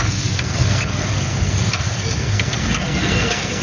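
Food sizzling on a street-stall griddle, with scattered sharp clicks, over a steady low rumble of vehicle engines and traffic.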